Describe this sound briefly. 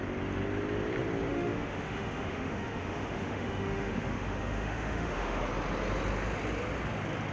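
Steady road traffic: cars and a bus driving past.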